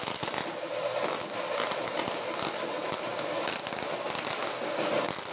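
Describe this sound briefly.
Fireworks display: a continuous, irregular stream of bangs and crackling from aerial rockets and shells bursting overhead.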